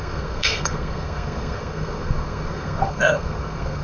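A single sharp click, followed closely by a fainter second click, over a steady low hum.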